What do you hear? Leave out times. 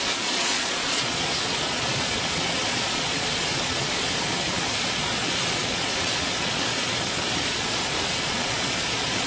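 Coin-mint production machinery running: conveyors carrying coins and coining presses make a steady, dense mechanical hiss and clatter, with a few brief louder surges.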